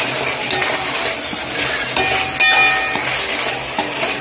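Chopped tomatoes and masala sizzling in a metal pan while a ladle stirs them, scraping and clinking against the pan. The loudest clink, about two and a half seconds in, rings briefly.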